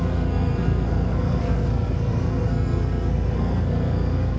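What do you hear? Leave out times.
Quad bike (ATV) engine running continuously under way, its pitch rising and falling with the throttle.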